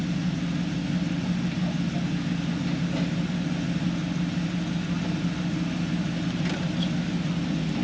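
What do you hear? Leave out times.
A Jeep's engine idling steadily with a low, even hum, heard from inside the cab while the vehicle waits in place.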